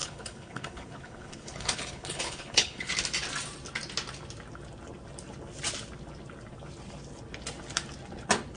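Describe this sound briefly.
Irregular clicks and light clatter as dry spaghetti is dropped into a pot of simmering tomato sauce and pushed in with a wooden spoon, over the soft bubbling of the sauce.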